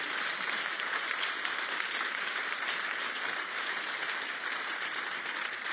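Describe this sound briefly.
Audience applauding steadily, a dense, even clapping from a full room.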